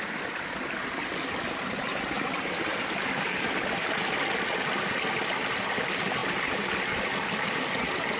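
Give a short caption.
Running water.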